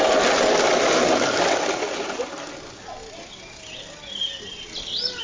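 A coal-fired live-steam garden railway locomotive running past, its rapid exhaust beats fading away over about three seconds.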